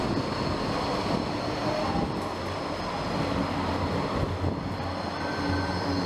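Green articulated low-floor tram passing close by on street track: steady running noise of steel wheels on rail and the drive, with a low hum and a thin steady high whine.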